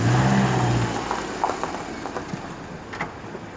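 Toyota Corolla pulling away slowly, with a low engine hum in the first second, then quiet running with wind on the microphone and a few light clicks.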